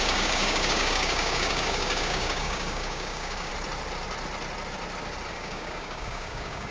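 MAN TGA 35.440 truck's straight-six diesel engine idling steadily, growing gradually quieter.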